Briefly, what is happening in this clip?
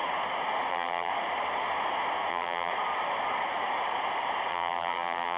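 Steady hiss and static with no distinct events, even throughout.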